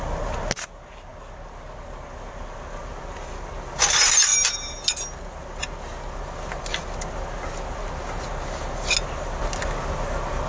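A short metallic clatter of a steel hand tool clinking against metal, ringing briefly, about halfway through. A few light taps follow, over a steady low rumble of vehicle noise.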